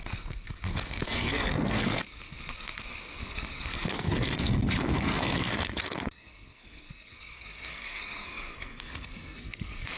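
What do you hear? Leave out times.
Breaking ocean surf and churning water washing over and around a GoPro in its waterproof housing, heard as several loud surges of rushing, sloshing water with quieter spells between.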